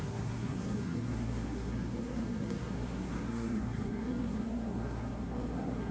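Stand-on commercial lawn mower running steadily at full throttle while cutting grass, a constant loud engine hum with blade noise.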